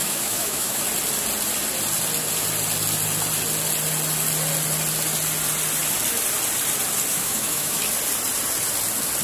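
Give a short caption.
Steady rushing hiss with a faint low hum that comes and goes.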